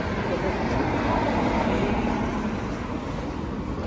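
Road traffic on a wet street: a car passing, its tyres hissing on the wet road, the sound swelling in the middle and fading toward the end.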